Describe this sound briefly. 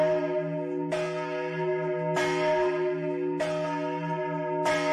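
The large church bell, tuned to E-flat and recast by Capanni in 1952, swung by hand rope in the Italian fast-swinging style.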